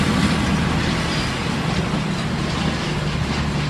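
Class 220 Voyager diesel multiple unit pulling away. Its underfloor diesel engines make a steady low drone that eases slightly as the train recedes.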